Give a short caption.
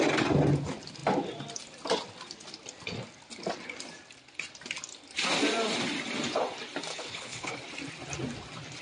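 Wet slapping and splashing of live hybrid magur catfish being handled on a wet plastic sheet and tossed into a bamboo basket, with many short splats.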